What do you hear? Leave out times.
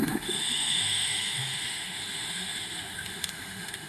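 Scuba diver breathing through a regulator underwater.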